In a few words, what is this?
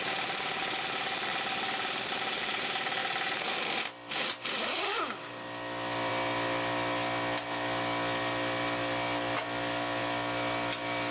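impact wrench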